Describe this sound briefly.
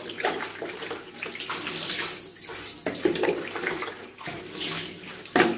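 Water poured from a plastic cup over a wet dog in a bathtub, splashing in uneven pours as the cup is dipped again and again into a bucket of water.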